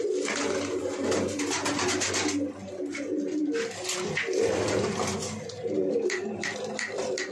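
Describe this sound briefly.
A loft full of domestic pigeons cooing continuously, many birds overlapping, with scattered sharp clicks.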